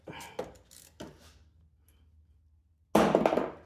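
Gloved hands working a part loose in a fuel-injected scooter engine bay: soft handling noises, then a sudden loud thunk-like burst a little after three seconds in that dies away within a second.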